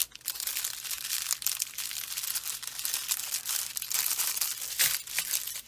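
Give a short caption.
Small clear plastic zip bags of diamond-painting drills crinkling and crackling steadily as they are handled.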